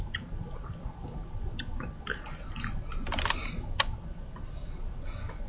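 Soft, scattered mouth clicks and lip smacks of a man puffing on a tobacco pipe, with a small cluster of clicks past the middle and the sharpest one about three and a half seconds in.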